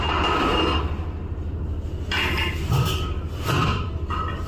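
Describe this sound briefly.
A marker scraping over a galvanized steel cable tray and a steel square being shifted and lifted off it: short scrapes and light metallic knocks.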